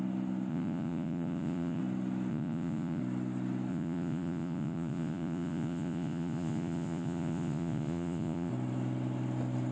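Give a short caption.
New Holland 8060 combine harvester's diesel engine running steadily under harvesting load as it cuts rice, a loud, even exhaust drone with no change in speed.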